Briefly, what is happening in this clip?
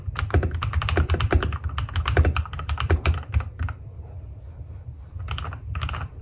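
Typing on a mechanical keyboard fitted with KTT Kang White linear switches lubed with Krytox 205g0, with foam and tape mods.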